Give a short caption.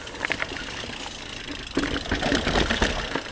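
Mountain bike setting off down a dirt trail.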